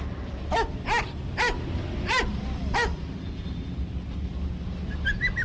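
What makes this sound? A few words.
dog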